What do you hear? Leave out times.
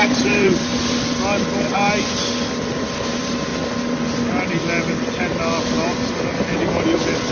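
Small outboard motor pushing an inflatable boat along at a steady note.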